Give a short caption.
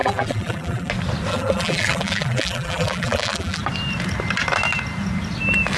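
Small snails in their shells clattering and scraping against a frying pan as a spatula stirs them and scrapes them across the pan, in irregular sharp clicks and scrapes.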